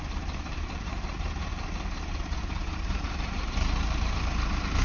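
Diesel tractor engine running at a low, steady idle, getting louder toward the end.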